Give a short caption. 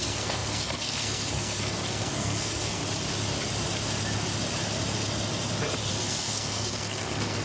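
Nissan R32 Skyline's inline-six engine running with rice and soy sauce poured into its oil.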